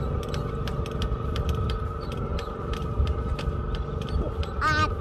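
Steady hum of a distant ride-on rice transplanter's engine working across a flooded paddy, over a low rumble. A short call rings out about four and a half seconds in.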